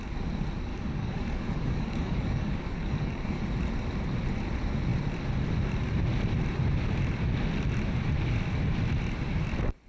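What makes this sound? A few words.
wind noise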